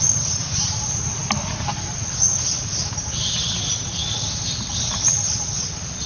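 Steady high-pitched drone of insects, with a few short chirps over it and a sharp click about one and a half seconds in.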